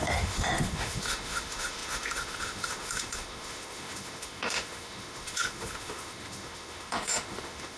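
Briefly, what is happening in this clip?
Irregular metal clinks and knocks of wrenches and engine parts handled on a workbench, some ringing briefly, as the generator cover and stator coil of a Honda 750 motorcycle are turned over and taken apart.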